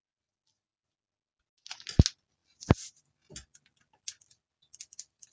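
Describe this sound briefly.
Handling noise while piping whipped cream from a polythene bag: scattered small clicks and crinkles of the plastic.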